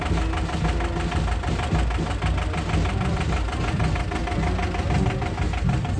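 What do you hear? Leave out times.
Vintage tractor's diesel engine running steadily at low revs close by, an even knocking chug.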